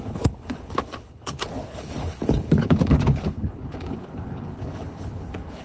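Handling noise as someone climbs out of a pickup's cab: clothing rubs against the phone, with a series of sharp clicks and knocks in the first three seconds, then a steady, quieter noise.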